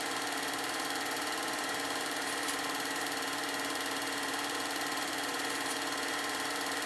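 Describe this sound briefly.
Film projector running steadily: a constant motor whir with a fixed-pitch hum and hiss, no other sounds.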